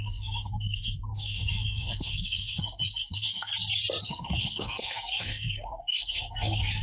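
Small birds chirping and twittering continuously in a dense, high-pitched chatter.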